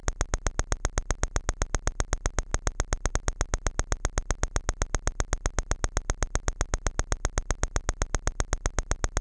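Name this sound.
click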